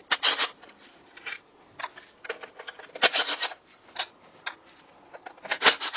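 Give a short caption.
Ratchet clicking in several short bursts while backing out a throttle body's 10 mm mounting bolts, with light metal clinks.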